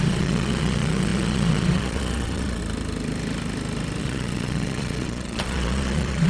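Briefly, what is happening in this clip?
Honda Monkey mini bike's small single-cylinder four-stroke engine running while ridden, its pitch rising and falling as the throttle is opened and eased off; it runs with freshly adjusted valves.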